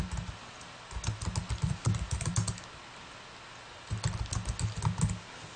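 Typing on a computer keyboard: three runs of quick keystrokes, separated by short pauses.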